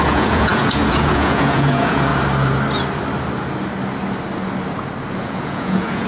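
Steady low background rumble, like road traffic. A few light clicks come from a drinking glass being picked up about a second in and set back down near the end.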